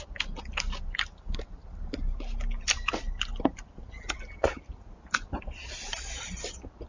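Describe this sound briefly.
Close-miked chewing with wet, sticky mouth clicks and lip smacks as a person eats braised pig's trotter and rice from chopsticks.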